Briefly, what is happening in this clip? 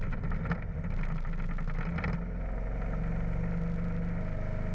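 Yamaha WaveRunner jet ski engine running hard at speed, with water and wind rushing past.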